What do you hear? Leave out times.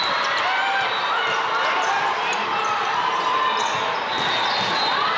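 Indoor volleyball play in a large, echoing hall: the ball being struck again and again, sneakers squeaking on the court, and players' and spectators' voices, with many short sharp knocks throughout.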